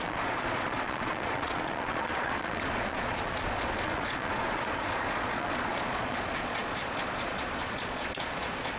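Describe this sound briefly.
Rabbit chewing carrot tops.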